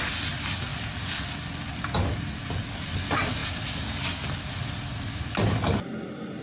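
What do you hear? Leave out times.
Soft rustling of gloved hands pressing a taro croquette into panko.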